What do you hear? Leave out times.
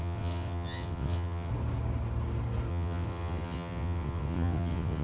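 Tobu 10000 series electric commuter train, a field-chopper-controlled car, running at speed, heard from inside the passenger car. A steady low rumble from the running gear carries thin steady tones, with a few sharp clicks over the rails.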